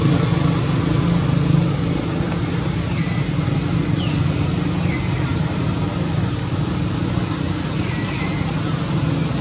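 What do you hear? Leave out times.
Outdoor ambience.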